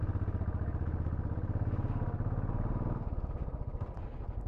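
Royal Enfield Classic 500's single-cylinder engine running under way, a steady rapid low thump from the exhaust. Its deep beat lightens a little past three seconds in.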